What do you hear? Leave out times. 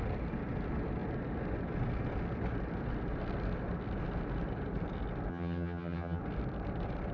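Jabiru light aircraft engine throttling back, its pitch falling.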